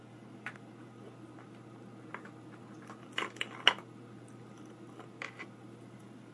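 A few sharp knocks and clatters as a puppy rummages in a plastic basket of toys and chews, the loudest cluster about three and a half seconds in, over a steady low hum.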